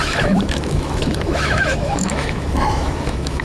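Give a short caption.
Fishing kayak on the water: a steady low rumble of water and wind against the hull.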